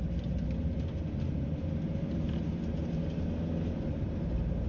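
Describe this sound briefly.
Car engine and road noise heard from inside the cabin.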